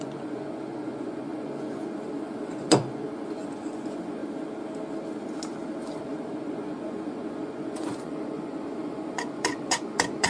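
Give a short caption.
Stick (arc) welding.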